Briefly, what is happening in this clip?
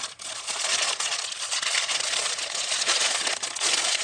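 Thin clear plastic bag crinkling as hands pull it open and work the pen out.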